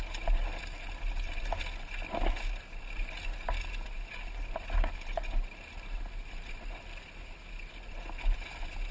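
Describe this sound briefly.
Downhill mountain bike riding over a rocky dirt trail: a steady wind rumble on the helmet camera's microphone, with tyres on dirt and rock and frequent sharp knocks and clatters as the bike hits rocks.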